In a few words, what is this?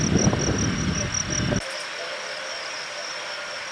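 stream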